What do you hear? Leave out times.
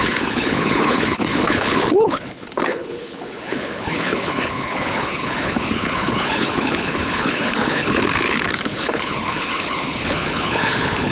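Cube Stereo Hybrid 160 SL e-mountain bike descending a dirt forest trail: a continuous rumble and rattle of knobby tyres over soil, roots and leaves, with scattered sharp clicks and knocks from the bike.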